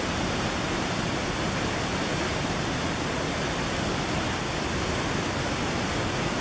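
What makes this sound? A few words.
stream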